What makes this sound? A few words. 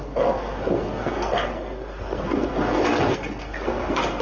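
water splashing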